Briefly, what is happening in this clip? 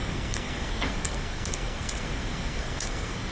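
Scattered light clicks of a computer keyboard and mouse during on-screen text editing, a dozen or so at uneven intervals over a faint steady hiss.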